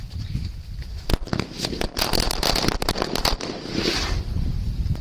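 A packet of Murga Chhap bijli crackers (small paper-wrapped Indian firecrackers) going off: the fuse sparks first, then about a second in comes a rapid run of many sharp bangs lasting two to three seconds, ending in a fading fizz.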